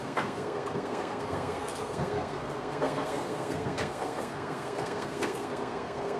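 TTC T-1 subway train running on open track, heard from inside the car: a steady rumble and hiss with a faint steady tone, broken by about five sharp clicks from the wheels on the rails.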